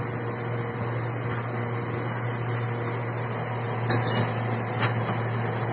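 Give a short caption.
Steady low hum of kitchen appliances running.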